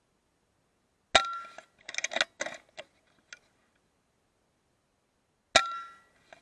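Two shots from a .22 FX Maverick PCP air rifle, each a sharp crack with a brief metallic ring, about four seconds apart. Between them comes a quick run of clicks and clatter.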